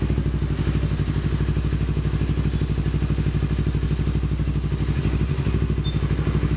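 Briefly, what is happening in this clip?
Motorcycle engine running steadily at an even pitch, without revving up or down.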